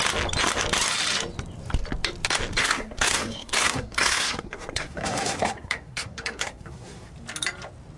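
Electric impact wrench on a long extension driving a downpipe bolt, rattling in several short bursts through the first six seconds, followed by quieter clicks and clatter of hand work.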